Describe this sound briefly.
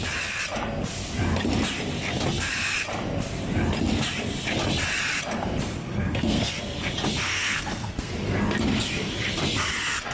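DS-M2 boat-shaped paper plate forming machine running: a steady hiss with knocks.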